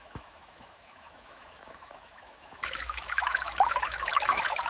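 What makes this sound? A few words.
stream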